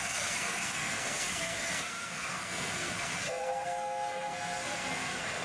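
Steam locomotive chime whistle, most likely the LNER A4's three-chime whistle, sounding one chord for about a second and a half over a steady rushing noise.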